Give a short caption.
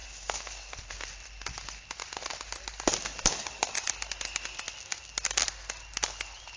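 Fireworks and firecrackers going off all around: a dense run of sharp bangs and pops from aerial shells and firecrackers.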